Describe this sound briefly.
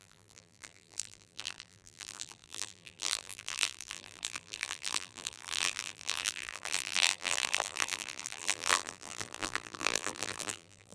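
Foil booster pack wrapper crinkling as it is handled and torn open.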